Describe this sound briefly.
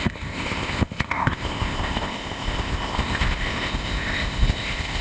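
Steady rushing noise of helicopter rotor downwash and wind over a camera riding a rescue hoist basket above water, broken by a few very brief gaps.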